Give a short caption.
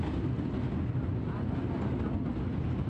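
Passenger train running over a steel truss bridge: a steady, loud rumble of the wheels and coach, heard from inside the moving carriage.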